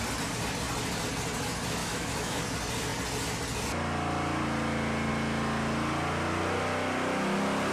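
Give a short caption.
Nelson Racing Engines 8.1-litre all-aluminium LS V8 with X-Ram intake, loud on an engine dyno. A dyno pull.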